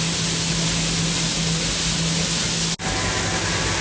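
Plastic flake colour sorting machine running: a steady, loud rushing noise with a low hum under it. The sound cuts out for an instant about three seconds in.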